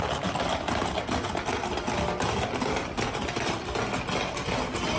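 Fast, continuous plastic clattering of a hungry frog marble game: several players hammering the frog levers at once, the plastic frogs snapping and marbles rattling on the board.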